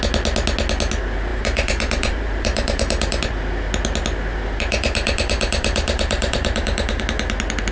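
Rapid light mallet taps on a steel leather beveler being walked along a carved line in tooling leather, about ten strikes a second. The taps come in several runs with short pauses between them.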